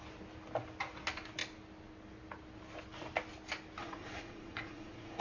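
Light plastic clicks and taps as the top cover of a Philips SpeedPro vacuum cleaner's floor head is fitted into place, with a louder knock near the end.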